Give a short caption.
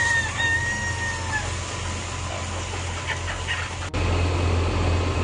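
Caged laying hens clucking and calling.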